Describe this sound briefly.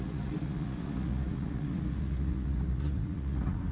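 Tractor diesel engine running at steady revs, a low, even drone.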